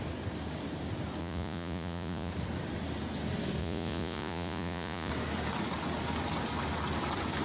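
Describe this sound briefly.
City street traffic: a steady wash of cars running past on a paved street.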